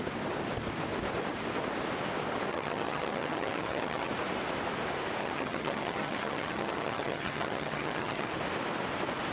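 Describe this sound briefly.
Wind rushing over the microphone of a camera riding on a moving motorcycle, mixed with road noise.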